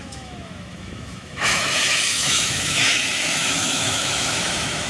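Shannon-class lifeboat beaching at speed: its hull grinds up the shingle with a loud, sustained hiss of scraping and spraying pebbles that comes in suddenly about one and a half seconds in and fades near the end.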